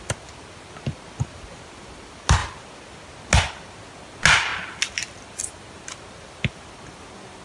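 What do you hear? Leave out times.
Hatchet splitting firewood.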